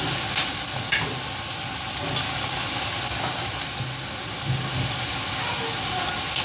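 Chopped onion and garlic sizzling steadily in hot oil in a steel kadhai as the spice tempering fries. A metal slotted spoon clicks against the pan a couple of times near the start.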